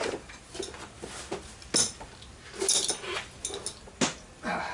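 Sharp metallic clinks and knocks of metal tools or parts being handled, the loudest about two and three seconds in and another just past four seconds.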